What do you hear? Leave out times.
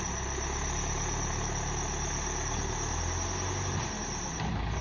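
Escorts backhoe loader's diesel engine running under load.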